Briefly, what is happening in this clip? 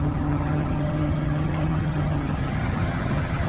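2016 Dodge Challenger's 3.6-litre V6 with the exhaust resonators deleted, heard from inside the cabin, pulling hard at high revs with its exhaust note slowly climbing.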